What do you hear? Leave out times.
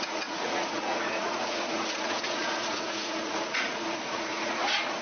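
Ramen-noodle buns, burger patties and eggs sizzling on a hot flat-top griddle, a steady hiss of frying with a low steady hum underneath.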